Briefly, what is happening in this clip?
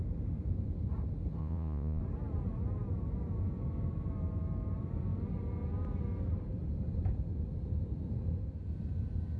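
Jet airliner cabin noise during takeoff and climb.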